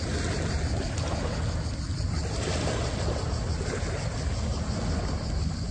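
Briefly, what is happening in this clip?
Steady wash of seawater with wind on the microphone.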